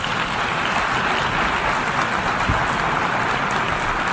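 Delegates in an assembly hall applauding: a steady wash of clapping that dies away near the end, leaving a few scattered claps.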